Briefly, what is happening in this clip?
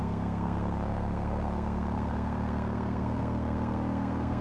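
Motorcycle engine running steadily while riding, with wind noise.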